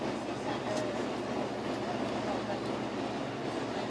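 Steady cabin drone of an ATR 72's turboprop engines and propellers during the descent to land: a constant rushing noise with a low, even propeller hum beneath it.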